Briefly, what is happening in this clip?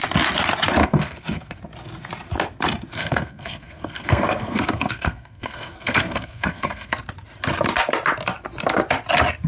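Toy packaging being opened by hand: irregular clicking, tapping and crinkling of stiff clear plastic and tearing of the cardboard insert, in clusters with short pauses between.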